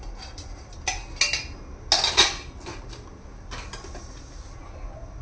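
Kitchen utensils clinking: a few light metallic clinks, then one louder clatter about two seconds in, and a few softer ticks after it.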